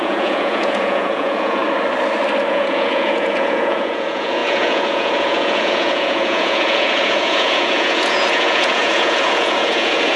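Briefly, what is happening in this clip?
Diesel passenger train running, a steady drone with rail noise.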